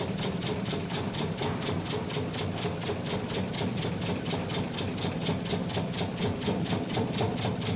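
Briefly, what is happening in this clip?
Automated metalworking machine head working along the rim of a stainless steel sink bowl, running with a fast, even, machine-like pulsing.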